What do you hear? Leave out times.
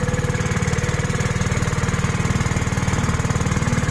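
Pump boat's outboard-style engine running steadily at cruising speed, with water rushing past the hull.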